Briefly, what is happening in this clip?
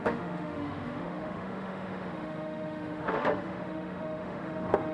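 JCB backhoe loader's diesel engine running steadily while it digs, with scattered sharp clanks and knocks as the backhoe bucket strikes and scrapes rocks.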